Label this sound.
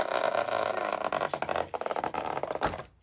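spinning top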